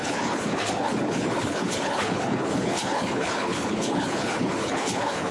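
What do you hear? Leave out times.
Vintage stationary gas engines running, with a fast, regular clatter of firing and valve-gear beats.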